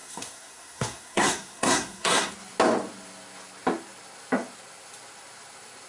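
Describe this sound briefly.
Small sledge hammer driving a nail through a stuffed toy into a small wooden cross: about nine uneven blows.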